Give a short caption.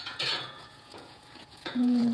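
A horse moving on a sand arena: faint, scattered scuffs and clicks of its hooves.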